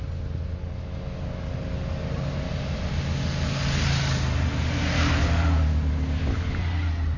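Motorcycles riding past one after another on the race course: a steady low engine drone, with two rushing pass-bys about three and a half and five seconds in.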